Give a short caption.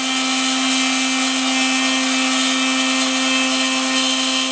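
Shapeoko CNC router spindle running at steady speed, a constant whine with the hiss of a small end mill cutting a dark wood headstock plate.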